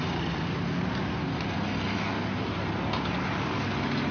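Dirt-track race car engines running at slow pace under a caution period: a steady, loud engine drone with no sharp events.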